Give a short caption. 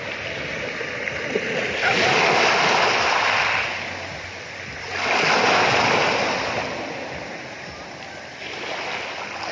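Small sea waves breaking on a beach of rounded pebbles and washing back over the stones.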